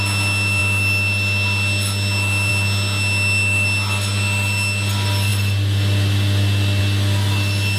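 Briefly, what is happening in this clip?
Table saw running at speed with a steady hum and a thin, high whine.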